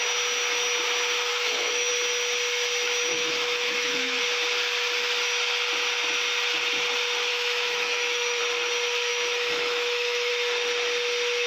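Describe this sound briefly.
Canister vacuum cleaner running steadily, its hose nozzle sucking dust out of a washing machine's plastic base. A steady whine sits over the rush of air.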